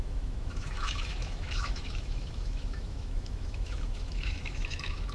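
Fuel poured from a plastic container through a funnel into a small chainsaw's fuel tank: a faint trickle, with louder spells of splashing about half a second in and again around four and a half seconds in.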